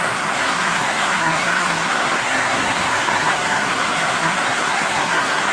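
Steady, even hiss of kitchen background noise, with a faint low hum that comes and goes.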